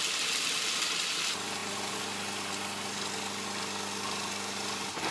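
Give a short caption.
Electric food processor running, its blade grinding roasted almonds and sesame seeds into meal. It starts with a loud, gritty grinding.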